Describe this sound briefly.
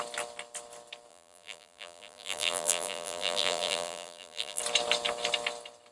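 An opossum and a skunk scuffling on a wooden porch with loose straw: faint rustling and scratching full of quick clicks, in four bouts separated by short pauses.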